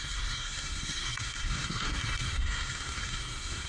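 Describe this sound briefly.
Motorcycle engine running at low speed over a rough, rocky mountain track. It swells louder a few times, with a few sharp clicks and knocks from the bike and the stones.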